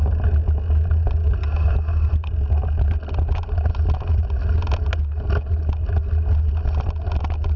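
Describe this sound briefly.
Mountain bike ridden over a dirt singletrack, heard from a handlebar-mounted action camera: a steady low wind rumble with frequent small rattles and knocks from the bike and mount jolting over bumps in the trail.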